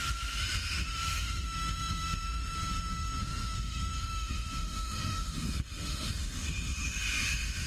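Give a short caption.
Zip-line trolley running down the steel cable at high speed: a steady high whine that slowly falls in pitch, over heavy wind rush on the microphone.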